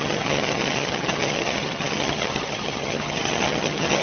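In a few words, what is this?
firework fountain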